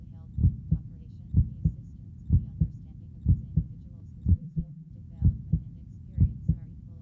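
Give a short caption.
Heartbeat.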